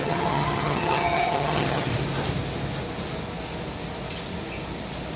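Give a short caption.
Passenger doors of an MTR Tung Chung line A-train (Adtranz–CAF electric train) and the platform screen doors sliding open at a station.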